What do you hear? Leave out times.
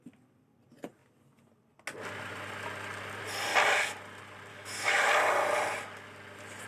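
Homemade electric wood lathe turning a teak chess piece. A few clicks.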